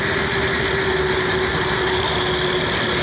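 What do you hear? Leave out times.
Steady outdoor background noise, an even hiss with a faint hum and no distinct events.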